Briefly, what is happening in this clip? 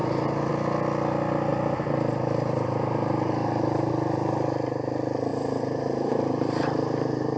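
Quad bike (ATV) engine idling steadily while the machine sits stuck in mud.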